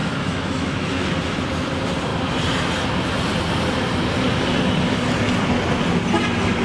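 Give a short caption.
Steady road traffic noise, with motor vehicles running and passing close by.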